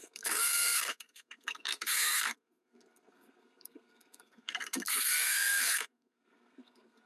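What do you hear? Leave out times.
3D-printed plastic tank hull parts and their gearbox being handled and fitted together by hand.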